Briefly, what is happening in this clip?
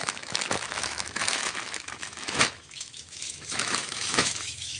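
Plastic courier mailer bag crinkling and rustling as hands handle and press it.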